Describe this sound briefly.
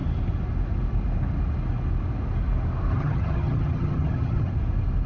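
Steady low rumble of a car's engine and tyres, heard from inside the cabin as the car moves in slow traffic.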